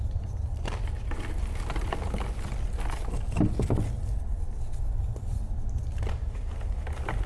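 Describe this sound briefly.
Reformed gym chalk being crushed by hand: scattered crumbly crackles and scrapes with a few sharper snaps, over a steady low rumble.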